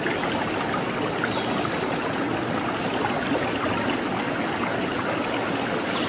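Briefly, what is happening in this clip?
Steady rush of running water in a small swampy forest stream.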